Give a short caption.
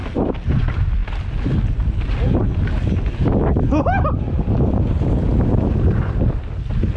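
Wind rushing over the microphone while a mountain bike descends a dirt singletrack, with steady trail rumble.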